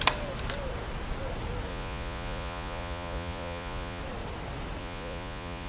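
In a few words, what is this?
camera shutter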